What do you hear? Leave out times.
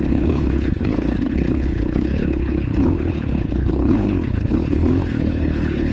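ATV engine running on a rocky trail, throttle rising and falling, with clattering and scraping from the quad over the rocks.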